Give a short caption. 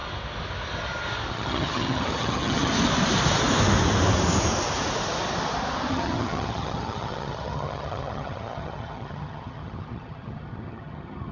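Boeing 737-800 airliner, with CFM56 turbofans, passing low overhead on final approach.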